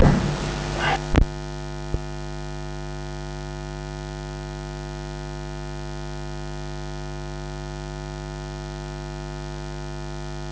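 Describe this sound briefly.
Knocks and clicks of the sound system's cables and microphone being handled.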